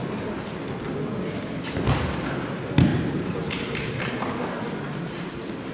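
Two heavy thuds of a body hitting padded tatami mats during a throw and fall, the first about one and a half seconds in and a louder one about a second later.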